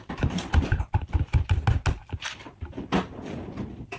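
A toddler's fingers tapping and rustling on a plate and high-chair tray while picking up salad leaves and waffle pieces: a quick run of light clicks and taps, loudest about two seconds in.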